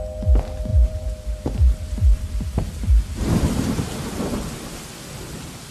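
Soundtrack of low, heartbeat-like thumps under a held tone for about three seconds, then a thunder rumble over falling rain that swells and fades away.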